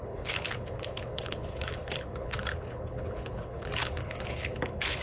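Soft paper-handling noises: construction-paper pieces and a brown paper bag rustling and crinkling on a table, with scattered small clicks, and a glue stick rubbed on the paper around four seconds in.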